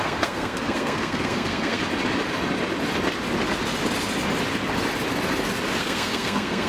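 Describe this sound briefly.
Freight cars of a long manifest train rolling past close by: a steady loud rumble of steel wheels on rail, with repeated clickety-clack as the wheels pass over rail joints.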